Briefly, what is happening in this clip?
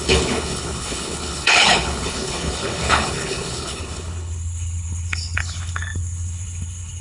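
Clinks and knocks of china plates and kitchenware.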